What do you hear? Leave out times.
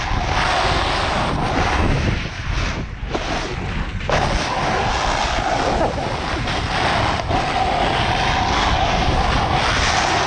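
Wind buffeting an action camera's microphone during a ski descent, mixed with skis hissing and scraping over the snow.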